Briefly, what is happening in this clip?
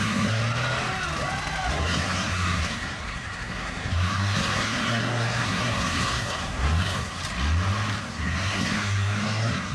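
A monster truck's big engine revving in repeated bursts, rising and falling in pitch as the truck climbs onto and crushes a row of junk cars.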